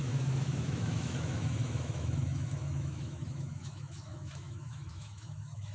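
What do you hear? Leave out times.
A motorbike engine passing on the road, its steady low hum slowly fading as it moves away.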